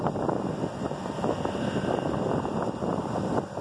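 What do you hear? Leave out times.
A steady engine hum over a constant rushing noise of wind on the microphone.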